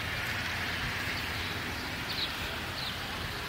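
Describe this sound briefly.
A steady low hum with scattered faint, short bird chirps.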